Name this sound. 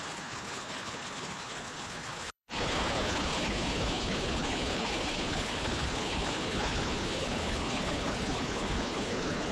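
stream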